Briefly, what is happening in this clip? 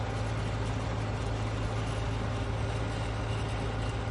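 Farm tractor engine running steadily while driving down the road, heard close up from the driver's seat.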